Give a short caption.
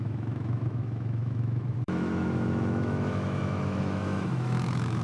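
ATV engines running, loud and rough.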